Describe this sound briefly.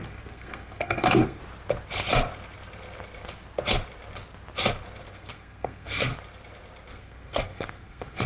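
A rotary desk telephone being dialled.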